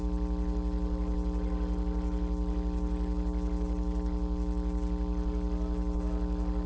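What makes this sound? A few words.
electrical hum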